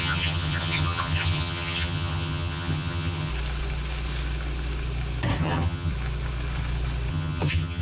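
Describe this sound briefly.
Adobo marinade sizzling and bubbling in a hot wok of chicken and vegetables, just after being poured in.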